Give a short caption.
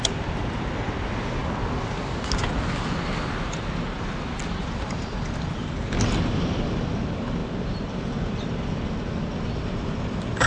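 Low wind rumble on the drone camera's microphone.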